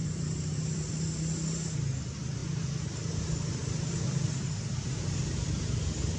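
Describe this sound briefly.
Steady low rumble with an even hiss over it, continuous outdoor background noise.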